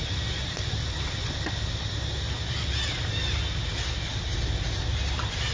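Outdoor ambience: a steady, high insect drone over a low rumble, with two sharp clicks about a half and one and a half seconds in. Short, high chirping calls come and go from about halfway.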